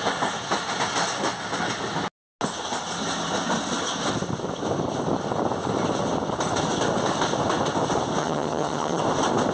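Passenger train running at speed: a steady rumble and clatter of carriage wheels on the rails, heard from an open carriage door. A brief gap of silence falls about two seconds in.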